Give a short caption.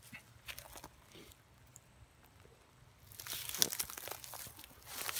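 Crinkling and rustling handling noise with scattered clicks, as a hookah is set down and handled among dry leaves and grass on the ground.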